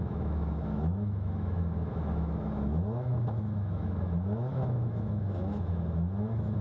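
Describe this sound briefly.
Car engine idling, heard from inside the cabin.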